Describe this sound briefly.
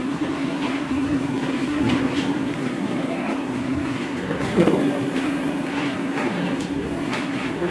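A steady low hum over even background noise.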